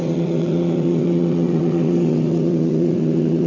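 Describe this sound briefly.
Motorboat engine running steadily as the boat comes along the river, growing gradually louder.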